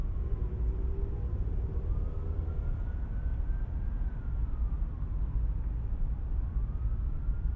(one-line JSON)
{"title": "S Cobb Dr SE, Smyrna, GA - Great Clips parking lot", "date": "2021-01-20 17:02:00", "description": "The parking lot in front of a Great Clips, which is part of a larger shopping center. Lots of vehicle sound can be heard, including car horns and some sirens near the end of the recording. There are also some less prominent sounds from the surrounding stores and from the people walking in the parking lot.\n[Tascam Dr-100mkiii & Roland CS-10EM binaural mics w/ foam covers & fur for wind reduction]", "latitude": "33.84", "longitude": "-84.50", "altitude": "310", "timezone": "America/New_York"}